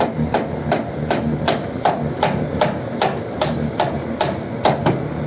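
Roofer's hammer driving nails into timber rafters: a steady run of sharp blows, about two to three a second.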